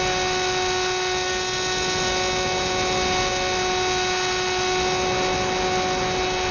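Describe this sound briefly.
Wind rushing over the onboard camera of a Sky Eye RC FPV plane.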